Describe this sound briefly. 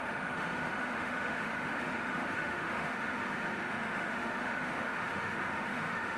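Micro-hydro plant's water turbine and generator running steadily: a loud, even machine hum with a steady high whine over it.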